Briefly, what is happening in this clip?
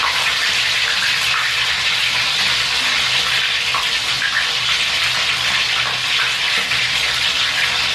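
Hot oil in a wok sizzling steadily around a whole fish and garlic cloves as they fry: a dense hiss with many small crackles and pops.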